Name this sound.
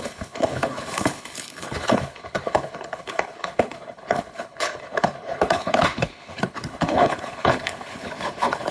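shrink wrap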